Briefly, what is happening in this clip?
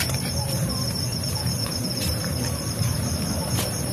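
Crickets chirping in a steady, high, evenly pulsing trill, with a fainter insect buzz above it, over a low rumble.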